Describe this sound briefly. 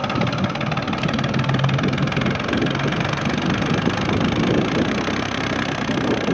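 Ford 445 loader tractor's three-cylinder diesel engine running steadily.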